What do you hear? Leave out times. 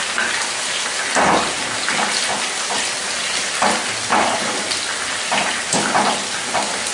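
Lumps of batter frying in hot oil in a frying pan, a steady sizzle, with light clicks of a wire spider strainer against the pan as the pieces are turned.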